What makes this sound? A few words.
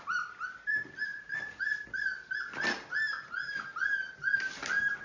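puppy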